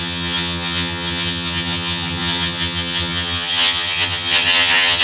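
Sliced bitter gourd sizzling and crackling in hot oil in a steel wok. The crackle grows louder about three and a half seconds in, as seasoning granules are sprinkled over it.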